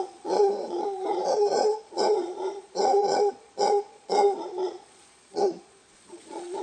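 Mantled howler monkey roaring: a rapid run of short, pulsed howls for about five seconds, then a few weaker calls trailing off near the end. It is a male's warning roar.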